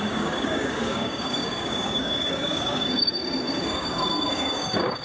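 Indian Railways passenger coaches rolling slowly past with their wheels squealing: a steady high-pitched squeal, with a second, higher squeal joining about three seconds in, over the rumble of the train. There is a single knock near the end.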